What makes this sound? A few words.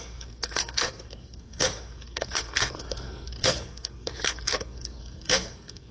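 gel blaster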